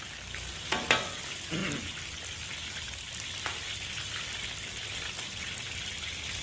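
Chicken thighs and sweet potato fries deep-frying in a wok of hot oil: a steady bubbling sizzle, with a few sharp clicks between a half and one and a half seconds in.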